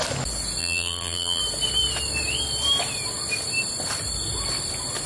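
Insects chirring in a steady high-pitched drone, with a bird's wavering, warbling call over it for a few seconds from about half a second in.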